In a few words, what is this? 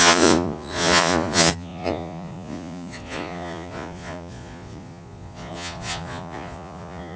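drill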